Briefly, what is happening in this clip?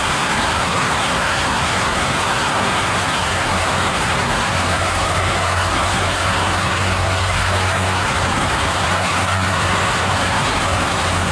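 Fast river running over rocks in rapids: a steady rush of water.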